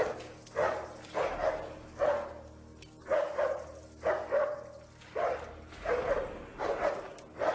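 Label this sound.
dog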